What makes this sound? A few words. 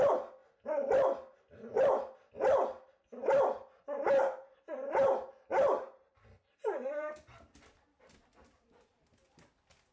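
dog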